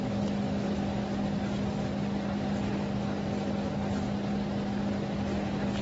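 A faint steady low hum from something running in the room, with a few faint ticks over it.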